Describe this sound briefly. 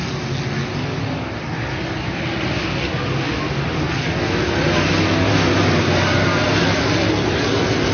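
Race car engines running laps on a dirt oval.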